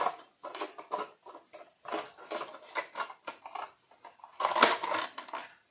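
Hands handling and turning over a 1/18 scale RC crawler with a hard plastic body: irregular plastic clicks, rubs and taps, with a louder clatter about four and a half seconds in.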